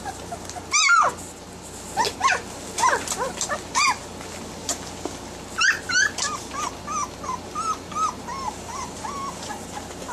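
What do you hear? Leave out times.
Newborn puppies whimpering and squeaking, newly woken and crying for their mother: many short high cries.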